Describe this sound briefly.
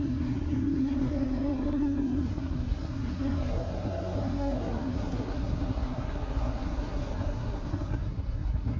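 BMW R1150GS boxer-twin engine under way, its note rising in pitch several times as it accelerates, falling away in between, under a heavy rumble of wind on the microphone.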